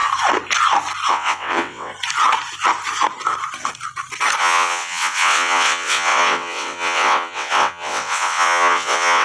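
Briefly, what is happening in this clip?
Close-miked chewing of refrozen mixed-berry ice chunks: teeth crunching through the hard ice in a dense, continuous run of crackling crunches.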